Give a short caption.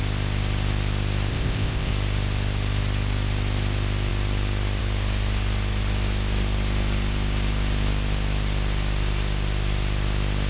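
Steady hiss with a low electrical hum underneath and nothing else: the noise floor of a transfer that carries no soundtrack.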